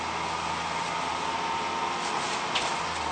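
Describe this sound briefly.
Dennis Trident bus's engine and three-speed Voith gearbox, heard inside the bus while it drives: a low engine drone under a steady gearbox whine.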